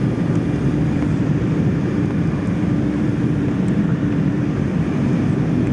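Steady cabin drone inside an Embraer 190 airliner in flight, a mix of its turbofan engines and the rush of air past the fuselage, low and even with a faint steady hum on top.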